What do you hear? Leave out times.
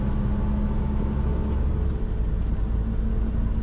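MMI Urby LE CNG city bus heard from inside while driving: its Iveco 3.0-litre CNG engine and Hi-Matic automatic gearbox, with a steady low rumble. The engine note drifts down early on.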